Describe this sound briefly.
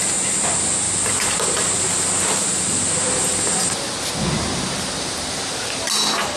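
Spoon scooping rice and pork bones out of an aluminium pot into a stainless-steel bowl: scattered clinks, scrapes and knocks of utensil on metal.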